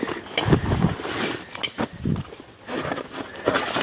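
Irregular rustling and scuffing of clothing and dry fallen leaves close to the microphone, with a few sharp knocks of handling.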